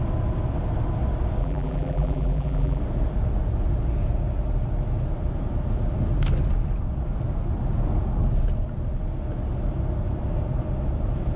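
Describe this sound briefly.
Steady road noise from a car cruising on the interstate.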